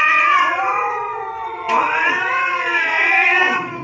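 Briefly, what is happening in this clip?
Rival tomcats caterwauling: long, wavering yowls that rise and fall in pitch, almost without pause, at times two voices at once.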